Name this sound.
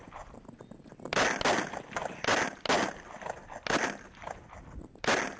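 pistol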